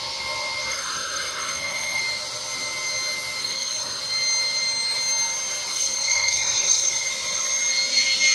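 Powermatic table saw running with a steady whine while a jig pushes a segmented wooden ring through the blade, slicing it into a thinner ring. The sound grows louder in the second half, with a brief louder burst near the end.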